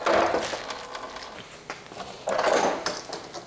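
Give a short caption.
Plastic front bumper cover of a VW Golf R Mk7 being worked free and pulled off the car: a few scattered knocks and clicks of plastic.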